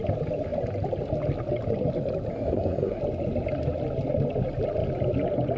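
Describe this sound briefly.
Heavy rain pelting the sea surface, heard from just below it as a dense, muffled crackling rush that grows louder during the ascent.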